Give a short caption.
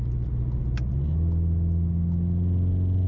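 Engine of a VW Golf 7 GTI Performance, a 2.0-litre turbocharged four-cylinder with a sports middle silencer, heard from inside the cabin at motorway speed as a steady low drone over road noise.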